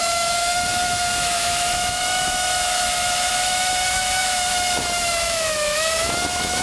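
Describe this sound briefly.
FPV quadcopter's electric motors and propellers whining in flight, heard close from the onboard camera.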